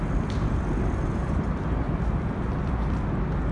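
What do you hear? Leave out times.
Elevated subway train running on the tracks, a steady low rumble.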